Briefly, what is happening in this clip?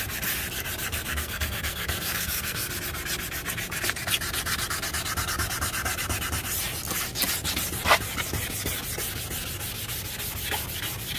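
Sandpaper being worked over a plastic headlight lens: steady scratchy sanding.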